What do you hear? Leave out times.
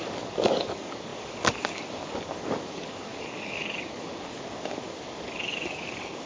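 Frogs calling.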